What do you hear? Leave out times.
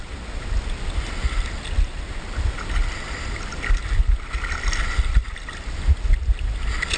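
River water flowing over a shallow stony bed, with wind buffeting the microphone in a low, uneven rumble.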